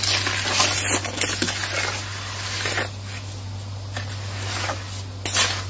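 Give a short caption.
Cloth being dunked and worked by hand in a tub of watery concrete mix: irregular wet splashes and squelches, several times over, above a steady low hum.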